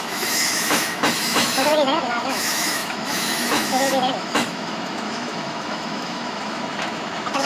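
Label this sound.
screwdriver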